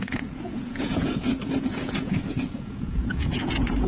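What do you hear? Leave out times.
Broad-nibbed calligraphy pen scratching across paper in short, faint strokes as Arabic letters are drawn.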